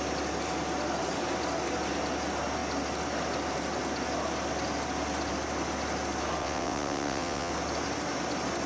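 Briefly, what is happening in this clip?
Snack-food processing machine running: a steady, loud mechanical whirr with a low hum and a faint high whine, unchanging throughout.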